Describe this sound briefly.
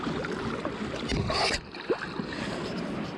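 Water lapping and sloshing against a plastic sit-on-top kayak hull, with wind buffeting the microphone.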